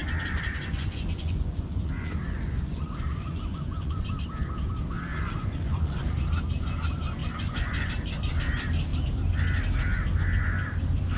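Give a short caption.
Birds calling repeatedly.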